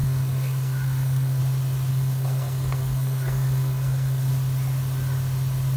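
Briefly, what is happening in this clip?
Sliced onions sizzling in hot cooking oil in a pot, frying toward light golden brown, over a steady low hum.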